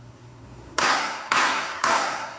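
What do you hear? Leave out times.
A hammer strikes a hammer-type lug crimper to crimp a copper ring terminal onto a battery wire.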